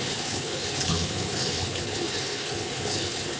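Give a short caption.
Masala frying and sizzling in a metal kadai as boiled mutton pieces are ladled in, with a few light clinks of the steel ladle and spoon against the pan.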